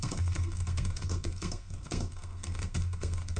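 Typing on a computer keyboard: a quick, uneven run of key clicks, over a steady low hum.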